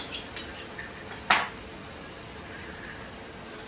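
A chef's knife working on a fish: a few light clicks about four a second at first, then one sharp knock about one and a half seconds in, over a steady low background hum.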